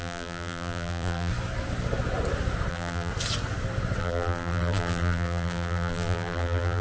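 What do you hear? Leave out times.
Road traffic.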